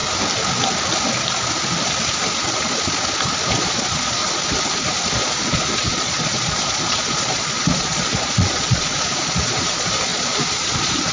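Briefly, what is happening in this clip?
Steady, even hiss with a faint steady tone in it. Over it come faint scattered clicks and squishes from a hand mixing rice and curry on a steel plate.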